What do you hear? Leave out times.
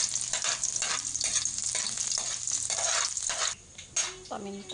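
Garlic sizzling in oil in a metal wok, with a spatula scraping and stirring against the pan in quick clicks.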